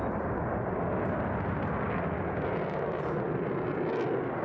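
A fighter jet flying overhead: loud, steady jet engine noise.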